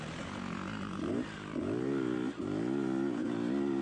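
Motocross bike engine heard from the bike itself, revving up and down as the throttle is worked on the track. The revs rise sharply a little over a second in, drop off briefly about halfway, then climb and hold, with wind rushing over the microphone.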